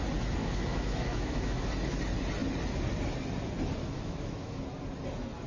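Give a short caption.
Diesel locomotive hauling a passenger train into the platform.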